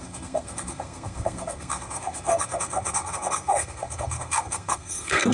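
White pastel pencil scratching lightly on pastel paper in a series of short strokes, touching in a white marking.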